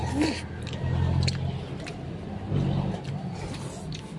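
A motor vehicle engine running steadily, a low hum that swells twice, with scattered small clicks over it.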